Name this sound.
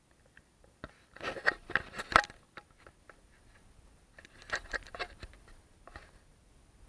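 footsteps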